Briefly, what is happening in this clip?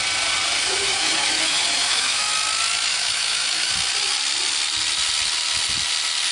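National EZ6506 12V cordless impact driver running free with no load, a continuous motor-and-gear whine.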